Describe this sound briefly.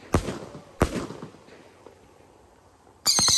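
Consumer firework cakes firing. First come a few separate sharp reports.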